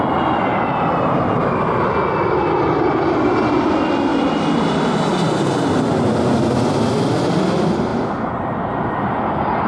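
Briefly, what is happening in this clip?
Twin-engine jet airliners, an Airbus A330 and a Boeing 767, flying low overhead on approach one after another.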